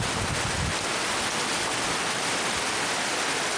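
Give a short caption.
Heavy tropical downpour: a steady, dense hiss of rain pouring onto waterlogged ground and the palm-thatch roof.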